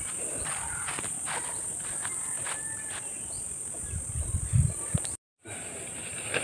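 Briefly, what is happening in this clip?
Steady high-pitched insect chorus, with footsteps through grass and the rustle of a mesh net being handled.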